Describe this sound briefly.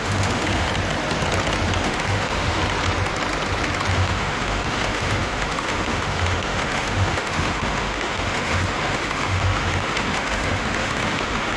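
HO scale model trains, an E5 series Shinkansen and a container freight train, running past on KATO Unitrack.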